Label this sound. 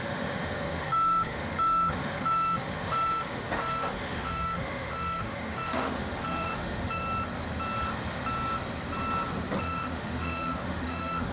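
reversing alarm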